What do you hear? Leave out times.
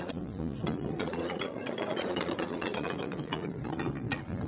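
Steel ladle scraping and stirring sliced onions, green peppers and paneer around a metal frying pan on the stove: a rasping scrape of metal on metal, repeated stroke after stroke.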